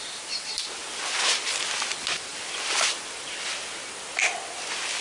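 Four sharp finger snaps spaced roughly a second apart, the third softer, with faint rustling between them.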